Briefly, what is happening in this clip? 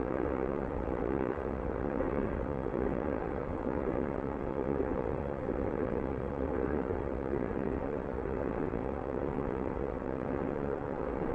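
Distant Canadian National freight train passing, a steady echoing rumble of rolling cars and locomotives.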